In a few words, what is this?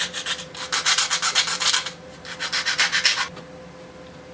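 file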